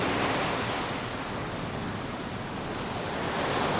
Qianshuiwan Bay, New Taipei City, Taiwan - At the beach
Aircraft flying through, Sound of the waves
Zoom H2n MS+H6 XY
15 April